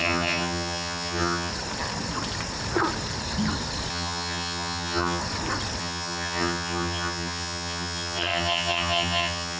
TaoMi River, 桃米生態村 Nantou County - Frogs chirping
Frogs chirping
Zoom H2n MS+XY